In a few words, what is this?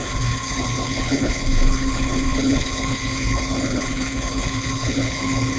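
film scanner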